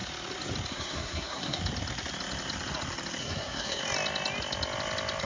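Wind buffeting the microphone in gusts, the loudest hits at the start and about one and a half seconds in, over a paramotor engine running at idle while the wing is inflated for launch.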